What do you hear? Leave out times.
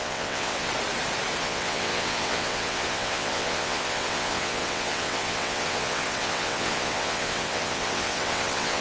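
Steady, even rushing hiss with no distinct events, the kind made by running water or broad background noise.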